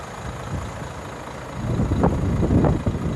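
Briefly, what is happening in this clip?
Volvo FH 500's 13-litre straight-six diesel idling steadily.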